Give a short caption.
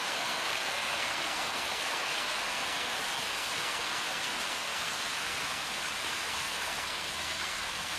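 Dense mass of hybrid catfish thrashing and splashing at the surface of a crowded tank in a feeding frenzy: a steady, rain-like hiss of countless small splashes.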